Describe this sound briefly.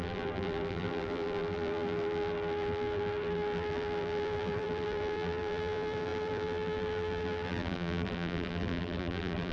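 Kawasaki 1000 inline-four sport bike engine in sixth gear near 12,000 rpm at close to 280 km/h, heard from onboard under heavy wind rush. The steady high engine note holds.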